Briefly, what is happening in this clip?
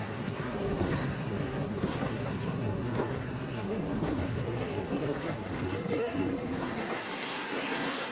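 Double-stack intermodal container train's well cars rolling past at close range: a steady, loud rumble of steel wheels on rail, with repeated clacks as the wheel sets pass over the rail joints.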